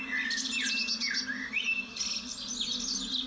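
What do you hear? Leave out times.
Small birds chirping and twittering busily, over a steady low buzz.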